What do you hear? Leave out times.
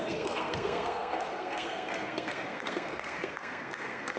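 Table tennis balls clicking off bats and tables in rallies, from the near table and others around it, over a steady background of voices.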